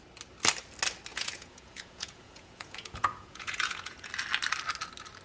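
An eggshell being cracked open and broken apart by hand over a glass bowl: a sharp crack about half a second in, then a run of small crackles and crunches.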